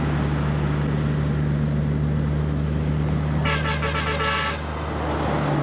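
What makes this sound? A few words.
truck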